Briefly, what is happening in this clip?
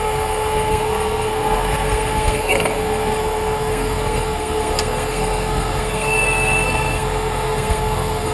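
Jeep Cherokee engine running at low speed as the truck crawls through deep snow.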